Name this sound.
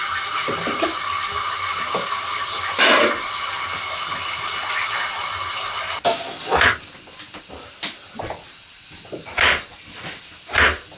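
knife chopping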